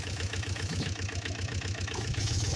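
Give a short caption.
Engine sound running with a rapid knocking pulse, its pitch rising and falling several times. The toy truck cannot make this itself, so it is a dubbed-in engine sound.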